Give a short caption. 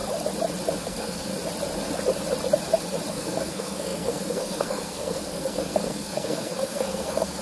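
Mountain river flowing and gurgling over rocks: a steady rush of water with constant quick little splashes.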